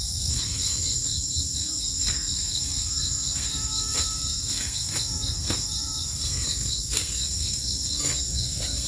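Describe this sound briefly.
Steady, high-pitched chorus of insects trilling in woodland, with a few soft clicks and rustles.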